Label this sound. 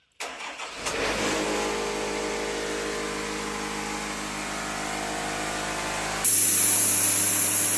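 sawmill engine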